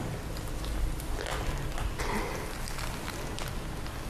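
Cempadak core with its fruit bulbs attached, pulled by hand out of the split rind: faint soft tearing and handling with a few light clicks, the clearest about one and a half seconds in.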